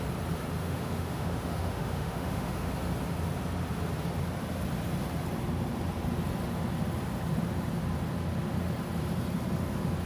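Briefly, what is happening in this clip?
Steady low mechanical hum of rooftop refrigeration equipment running, with no change in level throughout.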